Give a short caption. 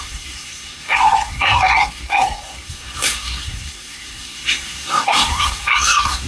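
Short, high-pitched animal cries, yelps and squeals in quick runs.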